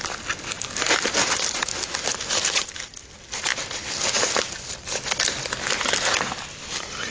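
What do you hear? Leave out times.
Duct tape, nylon cover and layers of Kevlar fabric from a soft body armor insert being torn and pulled apart by hand: irregular crinkling, rustling and tearing.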